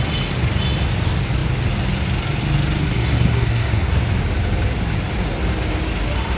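Street traffic noise: a steady low rumble of vehicle engines, swelling a little about three to four seconds in.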